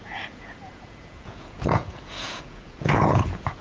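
Black pug snorting close up: one short sharp snort about two seconds in, then a longer, louder snort near the end.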